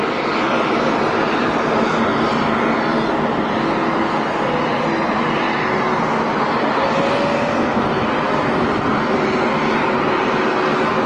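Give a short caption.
Turbine engines of military rotorcraft running steadily on the ground, a loud even rush with a few faint steady tones coming and going.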